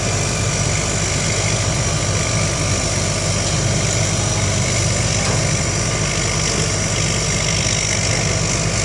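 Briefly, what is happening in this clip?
Mobile crane's diesel engine running steadily with an even low hum during a lift.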